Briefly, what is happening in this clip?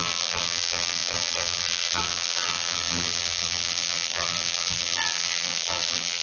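Cubed pork sizzling in hot oil in a stainless steel pot.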